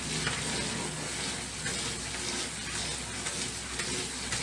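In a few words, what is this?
water tap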